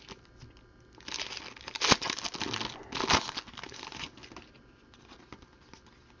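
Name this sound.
foil wrapper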